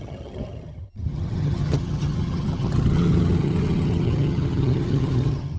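A sports car's engine pulling away, starting abruptly after about a second of quieter street noise; its note rises as it accelerates, then cuts off sharply near the end, where a different car's engine note begins.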